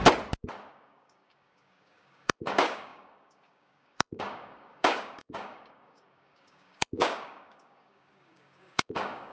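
Glock 19 Gen 4 9mm pistol fired in slow single shots, about one every two seconds, each shot ringing off the walls of an indoor range.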